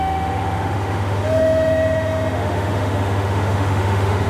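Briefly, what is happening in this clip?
JR Kyushu KiHa 200-series diesel railcar idling at a platform, a steady low hum.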